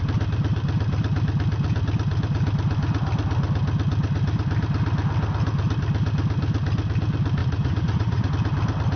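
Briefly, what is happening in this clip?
Harley-Davidson Forty-Eight's air-cooled V-twin running through Vance & Hines exhaust pipes, a steady deep rapid pulse with no big revs or gear changes.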